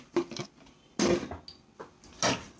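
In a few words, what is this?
handling noise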